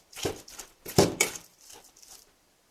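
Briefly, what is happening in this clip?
Small, quiet handling sounds of a toddler fiddling with a cut lemon half.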